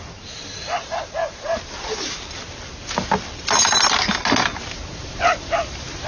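A brief burst of metallic rattling and clinking, about a second long and about midway through, like tools being moved about in the rear of a four-wheel-drive.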